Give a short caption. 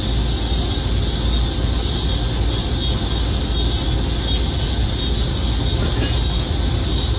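Cornstarch-coated beef strips sizzling in a hot wok over a wood fire: a steady hiss over a low rumble.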